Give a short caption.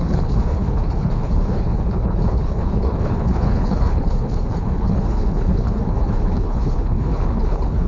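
Wind rushing over the microphone of a cyclist descending fast on a road bike, a loud, steady deep rush.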